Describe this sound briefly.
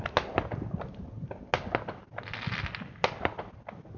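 Fireworks going off: dense crackling and popping with many sharp bangs in quick succession.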